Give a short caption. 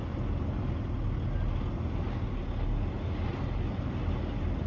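Kenworth T800 dump truck's diesel engine running with a steady low drone, heard inside the cab.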